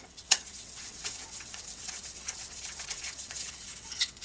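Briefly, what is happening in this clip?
Metal hand tools clinking and clattering: a ratchet with a 10 mm socket and extension working the ignition coil bolts loose, with scattered sharp metallic knocks.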